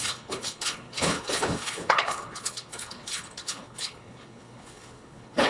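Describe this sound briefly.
Screws being driven by hand into a metal printer-stand bracket.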